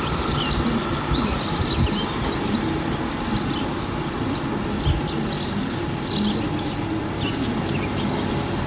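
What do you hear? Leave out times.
Small birds chirping repeatedly over faint outdoor background noise.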